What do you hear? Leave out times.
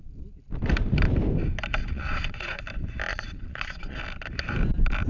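Wind buffeting an action camera's microphone, a steady low rumble, with indistinct voices.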